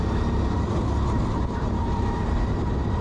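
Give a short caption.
Sodikart kart engine running hard on track, its pitch climbing slowly along the straights and dropping back several times into the corners, over a steady rush of noise.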